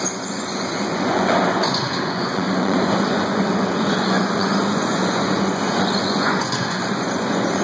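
Electric 1/10-scale 2WD RC buggies running on an indoor dirt track: a steady rushing noise of motors and tyres.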